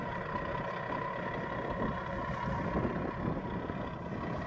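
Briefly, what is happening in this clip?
Remote-control model tractor's motor running steadily, a constant high whine over a low rumble.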